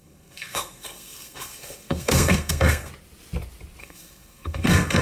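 Plastic storage cabinet doors being handled: two clusters of knocks and thuds, the first about two seconds in and the second near the end.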